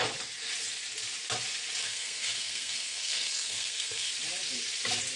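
Sausage and ham sizzling in oil in a frying pan, with a steady hiss, while a utensil stirs them and knocks sharply against the pan a few times.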